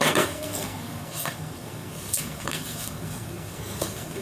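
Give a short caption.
Tarot cards being shuffled by hand.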